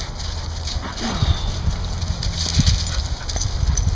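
Belgian Sheepdogs playing on frozen ground and dry leaves: paws scuffling and padding, with a few soft low thuds.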